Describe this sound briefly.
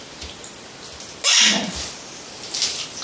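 Quaker parrot bathing in a shallow tin lid of water.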